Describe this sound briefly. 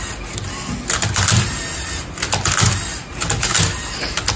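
LEGO Mindstorms Robot Inventor cube-solving robot working a Rubik's Cube.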